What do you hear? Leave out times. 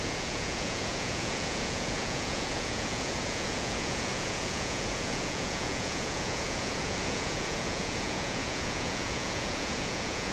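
Loud, steady rush of water released from a hydroelectric dam's spillway and outlet gates, churning in the basin below.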